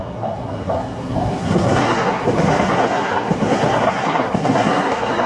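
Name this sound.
level crossing bell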